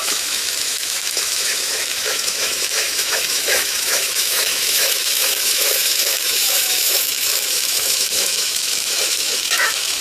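Spice paste (onion, garlic and ginger) sizzling steadily in hot mustard oil in an aluminium karahi, stirred with a metal spoon that scrapes against the pan, with a sharper knock of the spoon near the end.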